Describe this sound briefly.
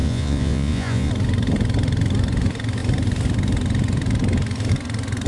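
Small passenger boat's engine running steadily while under way, with a constant hiss of wind and water over it.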